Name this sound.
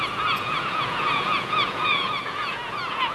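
bird flock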